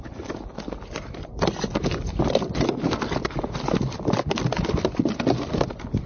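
A freshly landed fish thrashing on a plastic kayak deck, a rapid, irregular run of knocks and slaps against the hull.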